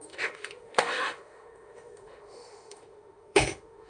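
A spoon stirring rice and water in a rice cooker's metal pot: a few short swishes in the first second and a half, then a single sharp knock a little after three and a half seconds. A faint steady hum lies underneath.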